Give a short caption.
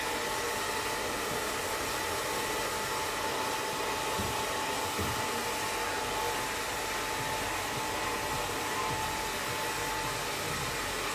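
Handheld hair dryer running steadily while drying hair: a constant rush of air with a steady motor whine.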